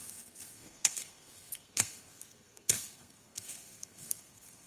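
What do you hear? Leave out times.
Ferns and undergrowth being cut and cleared by hand.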